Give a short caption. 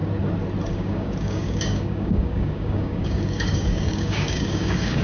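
Ice cubes clinking and rattling against a glass as black iced coffee is stirred.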